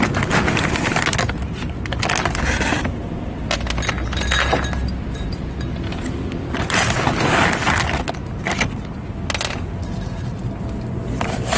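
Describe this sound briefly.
Dry guinea pig pellets rattling and clinking into a plastic food bowl in several bursts.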